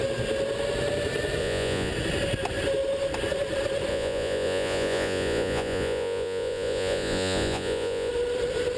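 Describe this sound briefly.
Go-kart motor running hard through a lap.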